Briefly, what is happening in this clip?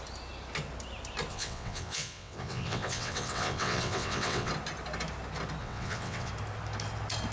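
Scattered clicks and knocks of a small sailboat's rigging and fittings being handled, with birds chirping now and then.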